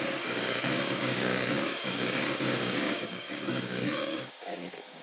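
Electric hand mixer whipping cream mixed with chocolate sauce in a plastic bowl: a steady motor hum and whirr of the beaters. It turns quieter about four seconds in and begins to wind down at the very end.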